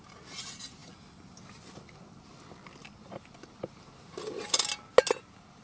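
Canvas rucksack rustling as camping gear is handled and taken out, with small clinks of gear being set down and one sharp knock about five seconds in.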